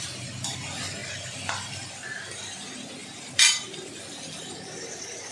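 Slotted metal spoon stirring raw chicken pieces and onions in a steel kadai, metal scraping and knocking on metal, with one sharp clink of the spoon against the pan about three and a half seconds in.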